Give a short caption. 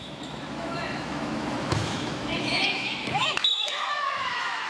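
Volleyball players and onlookers calling and shouting in high voices during a rally, with a few sharp thuds of the ball being struck.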